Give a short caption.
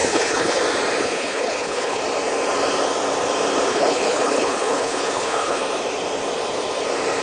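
Handheld hair dryer running, blowing short hair dry: a steady rush of air with a faint motor hum.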